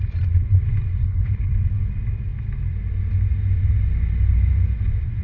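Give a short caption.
Ford Capri's engine and drivetrain heard from inside the cabin while it is driven on track, a continuous low rumble that rises and falls with the throttle.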